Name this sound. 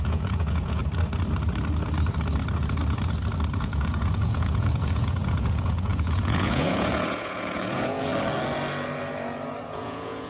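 dragster engine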